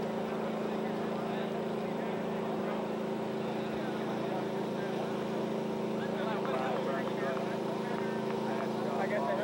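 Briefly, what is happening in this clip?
A steady drone holding several even tones, with faint, unintelligible voices of people out on a football field coming and going.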